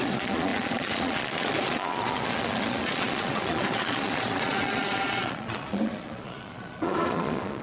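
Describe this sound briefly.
GALA LD packaging machine with a long-dwell cut-and-seal unit running, a steady hum with a high tone and many quick clicks from the mechanism.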